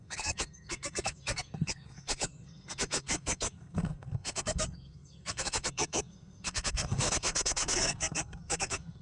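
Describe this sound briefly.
Great tit nestlings begging in the nest box: a rapid, near-continuous chorus of short, high, harsh calls, with a low hum underneath.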